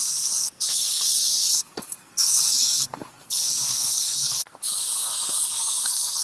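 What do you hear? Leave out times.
Aerosol spray paint cans hissing in long sprays, cut off briefly many times as the nozzle is released and pressed again.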